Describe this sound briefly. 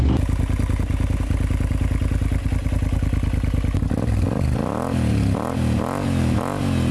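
Kymco AK550 maxi-scooter's parallel-twin engine running through an aftermarket MIVV Speed Edge exhaust, revved repeatedly on the stand so the pitch rises and falls in blips.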